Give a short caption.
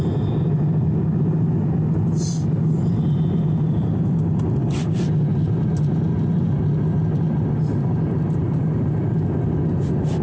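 Steady roar inside the cabin of an Airbus A350 airliner in cruise: engine and airflow noise, with a few faint clicks.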